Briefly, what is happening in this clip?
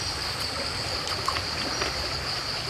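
Outdoor ambience: a steady high-pitched insect drone over an even rushing hiss.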